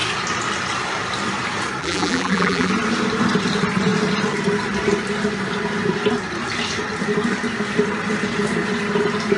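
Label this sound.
water tap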